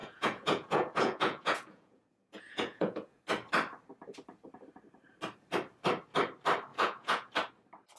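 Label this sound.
file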